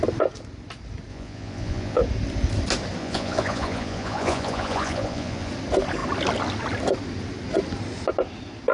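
Large kitchen knife chopping garlic and chili on a wooden board: sharp knocks of the blade striking the wood, unevenly spaced, roughly one a second, with a quick pair near the end.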